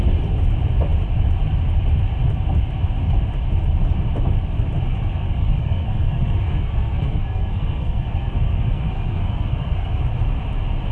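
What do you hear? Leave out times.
Moving passenger train heard from inside the carriage: steady running noise of the wheels on the rails, strongest in the low end, with no breaks.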